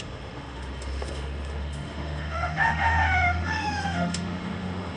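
A rooster crows once, starting about two and a half seconds in. It is a drawn-out call of about two seconds that falls in pitch at the end, over a steady low hum.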